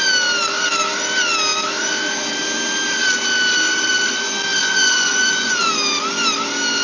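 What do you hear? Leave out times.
Handheld rotary tool running at high speed with a steady whine, its abrasive bit grinding and rubbing on the steel hand clamp.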